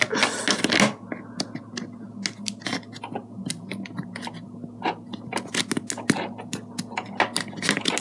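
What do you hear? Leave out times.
Fingers handling small plastic Lego pieces close to the microphone: irregular clicks and taps as a minifigure, a Lego pistol and a rubber band are fitted together.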